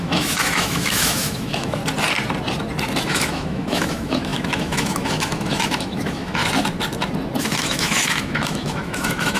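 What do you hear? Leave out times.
Plastic food packaging crinkling and rustling in irregular bursts, with scattered light clicks and knocks as items are opened and handled.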